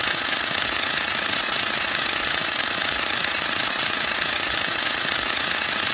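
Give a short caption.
Canon EOS-1D X Mark II shutter and mirror firing in high-speed continuous burst: a rapid, even mechanical clatter that runs on without a break.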